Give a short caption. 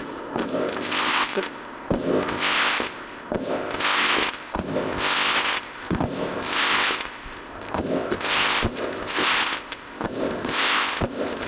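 Pyroworx Rapture 80-shot 25 mm firework barrage firing.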